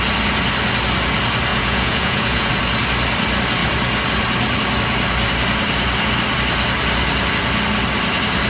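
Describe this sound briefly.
PTS-M amphibious transporter's diesel engine running steadily at a constant pitch while the vehicle is under way on water, heard from its open deck.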